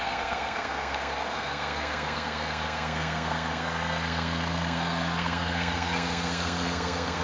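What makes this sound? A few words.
railcar engine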